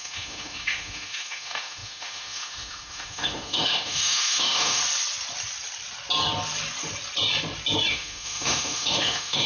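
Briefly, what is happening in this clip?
Aromatics sizzling in hot oil in a steel wok, with a metal spatula scraping and clattering against the wok in repeated stirring strokes.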